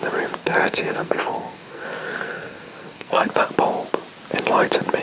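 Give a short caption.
Whispered speech: one voice reading aloud in a whisper, with short pauses.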